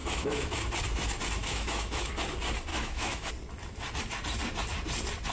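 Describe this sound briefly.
Stiff plastic-bristled hand brush scrubbing a dirty spot on a fabric sofa armrest, bristles rasping on the upholstery in quick, short back-and-forth strokes.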